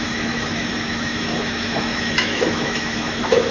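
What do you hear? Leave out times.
Soaked, drained rice sizzling steadily as it fries in oil in an aluminium pot.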